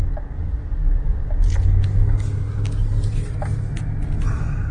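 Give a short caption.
Road and engine noise inside a moving van's cabin: a steady low rumble.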